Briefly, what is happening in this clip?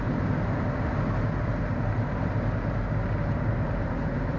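Mercedes-Benz W124 driving at a steady cruise, heard from inside the cabin: an even engine hum under tyre and road noise.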